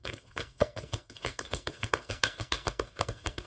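A deck of oracle cards being shuffled by hand: a fast, uneven run of card-on-card flicks and slaps, many to the second.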